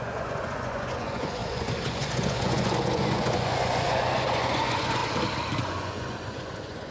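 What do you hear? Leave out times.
A ridable live-steam model steam locomotive, a black Reichsbahn-style streamliner, running past.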